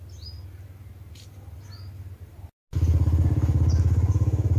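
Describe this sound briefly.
A passing motor vehicle's engine.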